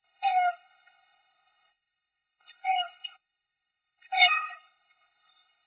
Sound of my cat who can't really meow trying her hardest
meow, meowing